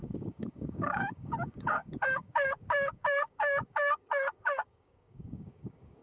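Wild turkey yelping: a loud series of about a dozen evenly spaced, two-toned notes, roughly three a second. Before it there is about a second of low, irregular knocking and rustle.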